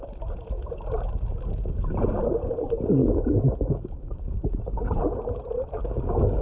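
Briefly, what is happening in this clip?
Muffled underwater water noise from a camera held below the surface.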